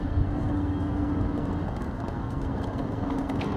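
Steady city traffic noise from a road beside a bridge, with a faint steady hum running through it and a few light clicks near the end.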